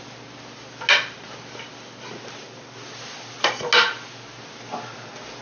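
A few sharp knocks and clacks of bed frame parts being handled and pulled from a cardboard box: one about a second in, then two close together near four seconds, the second the loudest.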